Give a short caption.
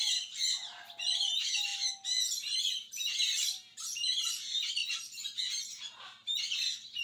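A flock of small aviary finches, including zebra finches, chattering constantly. Short, nasal, beeping calls break out in clusters several times over it. A faint steady low hum runs underneath.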